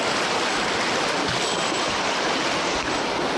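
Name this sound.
stream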